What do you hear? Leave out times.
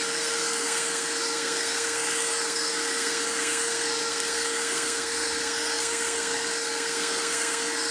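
Steady whir of a small motor blowing air, with a constant hum just under 500 Hz over an even hiss.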